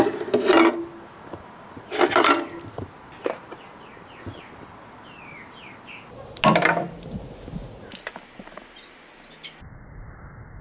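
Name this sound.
pouring water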